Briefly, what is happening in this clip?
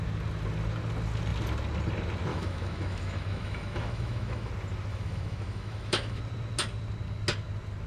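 Heavy earthmoving machinery's diesel engine running steadily.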